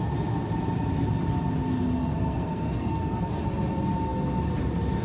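Kawasaki C151 metro train heard from inside the car as it slows into a station: a steady low running rumble with a whine that falls slowly in pitch as the train decelerates.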